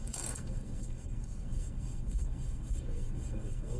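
A sharp scrape about a third of a second in, then a run of faint, quick rubbing strokes, about four a second.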